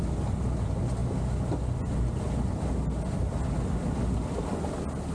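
Boat under way on outboard power: steady engine drone, water churning between two hulls lashed side by side, and wind buffeting the microphone.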